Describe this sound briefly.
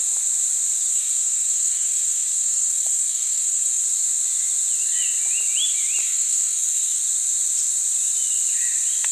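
Steady high-pitched drone of a forest insect chorus.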